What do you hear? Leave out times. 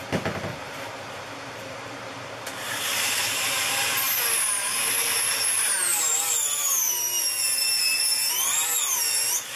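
Dremel rotary tool with a small cutting bit running at high speed and cutting into a carbon-fibre composite tube.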